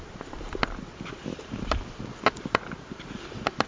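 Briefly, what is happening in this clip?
Footsteps on a paved stone path, with irregular sharp clicks and knocks and a few brief low rumbles.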